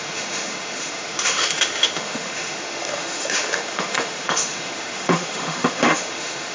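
A metal spoon clinks against a small glass jar. Then come sharper clicks and knocks as the jar's plastic lid is twisted on and the jar is set down on the table, the loudest knock about five and a half seconds in.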